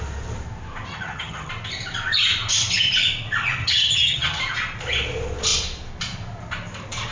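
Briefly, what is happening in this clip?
Budgerigars chattering together: a dense, continuous run of quick chirps, warbles and sharp short calls that swells and eases in bouts.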